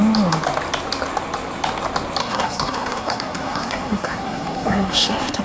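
Typing on an ergonomic computer keyboard: a run of irregular key clicks with short pauses between bursts.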